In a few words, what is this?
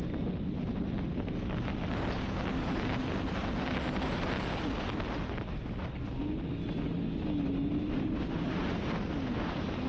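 jet ski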